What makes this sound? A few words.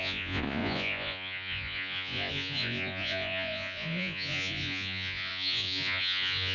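pigeon wings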